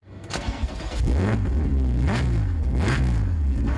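A car engine running and revving, its pitch rising and falling a few times.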